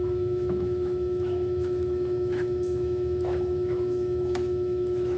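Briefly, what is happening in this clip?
A steady hum held at one pitch throughout, over a low rumble, with scattered light scrapes and taps of a wooden spatula stirring dry sugar in a metal frying pan.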